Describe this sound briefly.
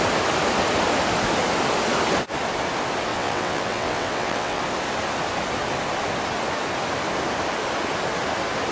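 Mountain stream rushing over boulders, a steady loud rush of water.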